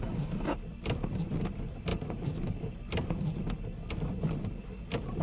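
Rain in a thunderstorm: irregular sharp taps of drops striking close to the microphone, two or three a second, over a low steady rumble.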